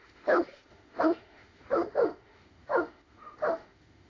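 A large dog barking repeatedly in play, about seven barks at a steady pace of a little more than one a second, one pair coming close together about two seconds in.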